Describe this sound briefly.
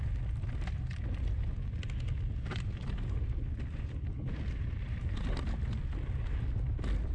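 Wind buffeting the microphone as a steady deep rumble, with frequent clicks and rattles from a mountain bike jolting over the stones of the trail.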